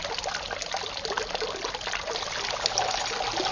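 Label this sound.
liquid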